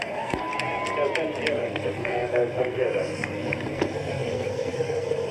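A grid of Honda V8-engined IndyCars starting up: engines firing and revving, with crowd cheering. From about three and a half seconds in, a steady engine note holds.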